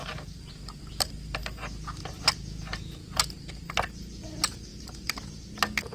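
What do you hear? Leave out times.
Chickens.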